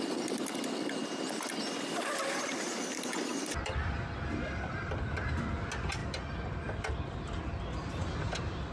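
Small metallic clicks and taps of a hex key working bolts on a steel luggage mounting bracket, coming irregularly a few times a second. A low steady rumble joins about three and a half seconds in.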